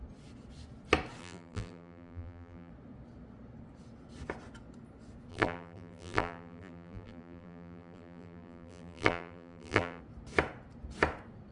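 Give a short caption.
Chef's knife slicing pickled radish into rounds on a wooden cutting board, each stroke ending in a sharp knock on the board.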